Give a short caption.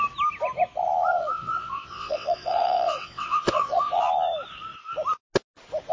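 Several birds calling and chirping: one repeated short, arched call over quicker, higher chirps and twitters.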